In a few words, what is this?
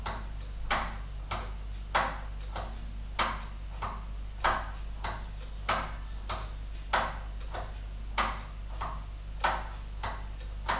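clock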